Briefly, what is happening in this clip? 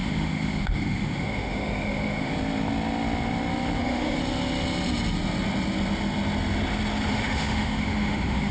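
Motorcycle engine running under way, recorded through a fully enclosed GoPro case.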